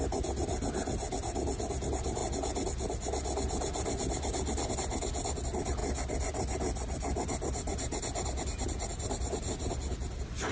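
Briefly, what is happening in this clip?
Wax-based Prismacolor coloured pencil shading with light, rapid back-and-forth strokes on toothy cartridge paper: a soft, continuous scratching rub.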